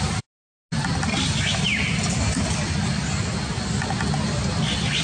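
Outdoor background: a steady low rumble, with a few short, high chirps that fall in pitch and a couple of sharp clicks. The sound cuts out completely for about half a second near the start.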